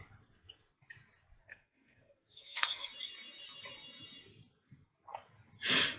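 Eating noises: soft, scattered mouth clicks and chewing sounds, with a short, louder burst of noise about five and a half seconds in.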